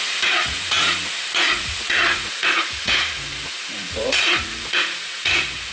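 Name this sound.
frying pan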